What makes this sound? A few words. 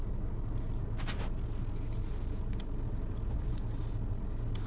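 rumble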